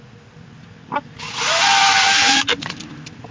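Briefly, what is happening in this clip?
Cordless drill running in six short bursts.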